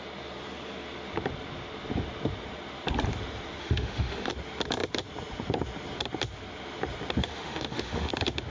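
Close handling noise: irregular rustling, clicks and knocks as nylon paracord strands are worked by hand around a wooden dowel. These start about one and a half seconds in over a steady background hum, and stop just before the end.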